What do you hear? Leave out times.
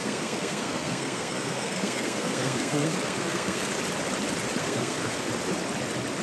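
Fast-flowing river rushing over stones and gravel, a steady noise of running water.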